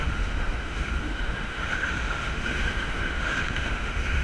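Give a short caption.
Water sloshing and lapping around a kayak paddled on open water, over a steady hiss and a low wind rumble on the microphone.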